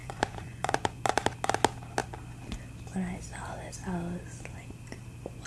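A quick run of sharp taps about half a second in, fingernails tapping on the boxed Zoom H1n recorder close to the microphone, followed by two short voiced sounds.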